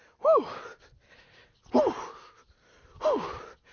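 A man's voice crying out 'ooh' three times, about a second and a half apart. Each cry is short, starts high and falls in pitch, and trails off into a breath.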